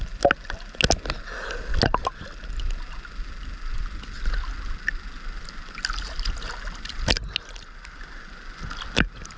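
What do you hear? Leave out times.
Sea water sloshing and lapping at a waterproof camera held at the surface, with irregular sharp splashes and pops as small waves slap against it.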